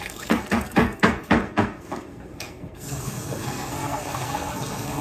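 Water poured from a glass measuring cup into a stainless Instant Pot, splashing in a quick run of about six pulses. From about three seconds in, a kitchen tap runs steadily.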